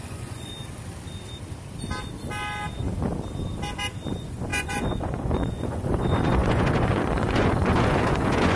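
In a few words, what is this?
traffic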